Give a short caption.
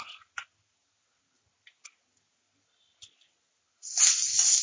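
Ginger-garlic paste, onions and green chillies sizzling in hot mustard oil in a kadai, with a metal spatula scraping and stirring.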